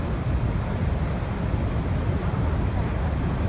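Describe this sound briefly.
Steady rushing of a large waterfall, Niagara's Horseshoe Falls, heard from its brink, heaviest in the low end.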